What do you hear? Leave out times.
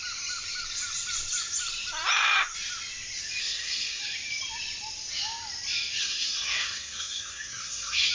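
Rainforest ambience of many birds calling: a rapid run of repeated high notes pulses on and off over assorted chirps and whistles.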